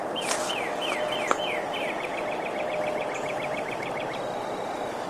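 A songbird singing: several clear whistles that slide down in pitch, then a fast run of short repeated notes that stops about four and a half seconds in. Underneath is a steady outdoor hiss with a few light clicks.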